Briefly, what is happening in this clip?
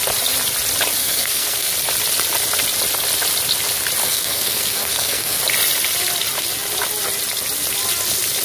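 Whole climbing perch (koi fish) sizzling as they deep-fry in hot oil in a black iron wok, a steady hiss dotted with small pops and crackles.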